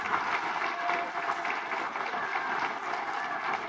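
Audience applauding: a dense, even patter of many hands clapping that eases off a little toward the end.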